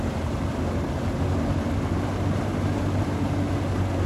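Lifted ATV's engine running steadily under load as it ploughs through deep, watery mud, with the churning splash of its mud tyres throwing up muck.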